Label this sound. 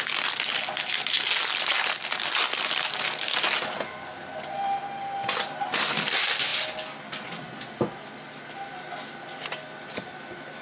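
card pack wrapper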